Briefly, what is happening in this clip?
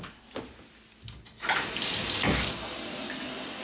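Bathtub faucet turned on.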